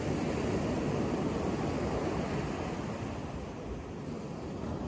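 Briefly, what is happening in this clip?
Ocean surf breaking and washing up a sandy beach: a continuous rush of waves that swells and eases, dipping briefly a few times between breakers.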